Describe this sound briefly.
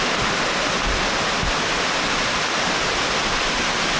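Steady rush of water from the waterfall and the creek below it, with occasional low thumps.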